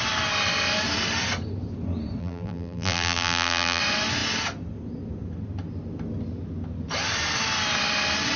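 HiKOKI 10.8 V cordless drill-driver running in three steady bursts of about two seconds each, its motor whining as it bores pilot holes into a block of wood.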